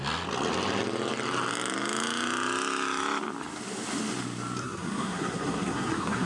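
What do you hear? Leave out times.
Jeep engines revving in repeated rising surges under load during a tow-strap recovery, with mud tyres spinning and throwing mud in deep clay.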